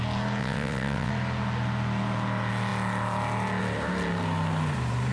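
V8 engine of a jet sprint boat running hard at high revs, a steady note whose pitch shifts briefly about four seconds in before settling again.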